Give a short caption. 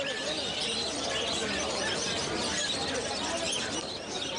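Many caged lovebirds and other small parrots calling together: a dense, continuous chatter of short high chirps and squawks, over a low background murmur.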